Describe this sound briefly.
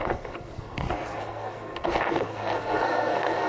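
Mountain bike riding along a dirt singletrack: knobby tyres running over the dirt, with scattered clicks and rattles from the bike.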